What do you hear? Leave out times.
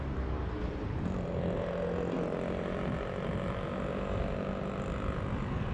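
Road traffic passing close by.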